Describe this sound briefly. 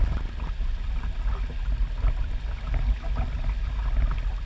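Rushing mountain-stream water running steadily over rocks.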